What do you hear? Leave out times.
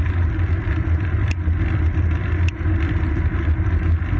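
Steady low rumble of wind and road vibration picked up by a seat-post-mounted GoPro Hero 2 on a moving bicycle, with frequent small clicks from bumps in the road surface.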